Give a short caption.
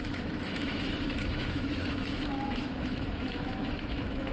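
Steady rumble of wind and tyre noise from a bicycle being ridden along a paved street, heard from a camera on the bike.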